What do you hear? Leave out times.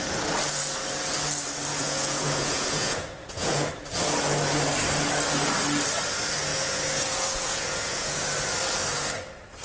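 Eurofine electric pressure washer running with a steady motor hum while its gun, fitted with a foam bottle, sprays a hissing jet onto the car body.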